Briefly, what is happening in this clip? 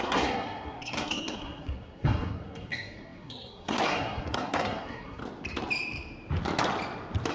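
Squash rally: the ball cracking off racquets.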